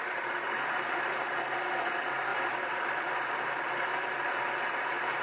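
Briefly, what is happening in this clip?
Drill press running steadily while drilling holes in small aluminium rib attachment angles for a Bearhawk flap.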